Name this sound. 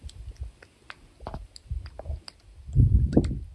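wind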